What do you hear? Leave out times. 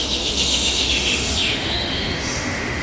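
Birds singing over steady background noise.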